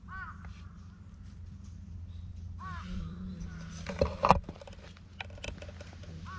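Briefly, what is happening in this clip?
A crow cawing.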